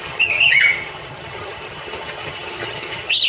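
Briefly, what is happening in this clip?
Young Dobermans giving short high-pitched yelps.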